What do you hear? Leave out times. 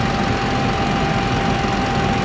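Parked Boeing 767 heard close by: a steady, even rushing noise with a constant high whine that holds at one pitch throughout.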